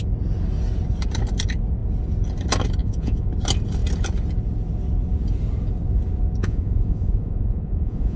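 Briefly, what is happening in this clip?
Makeup compacts and tools being handled: a handful of sharp clicks and light rattles.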